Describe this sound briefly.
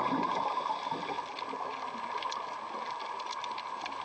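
Scuba diver's breathing heard underwater.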